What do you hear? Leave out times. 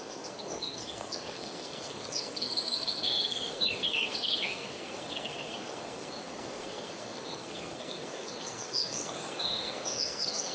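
Woodland songbirds singing.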